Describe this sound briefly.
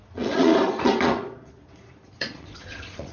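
Kitchen handling sounds: a few separate sharp knocks and clatters of dishes and utensils.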